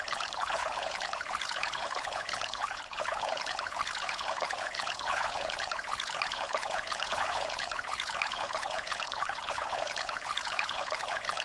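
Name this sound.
pouring water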